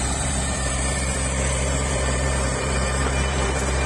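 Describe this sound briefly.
Massey Ferguson 3050 tractor's diesel engine running steadily under load while it pulls and drives a power harrow and seed drill through tilled soil.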